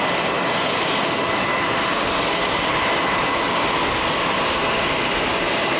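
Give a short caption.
Jet engines running steadily: first an easyJet Airbus airliner moving along the runway.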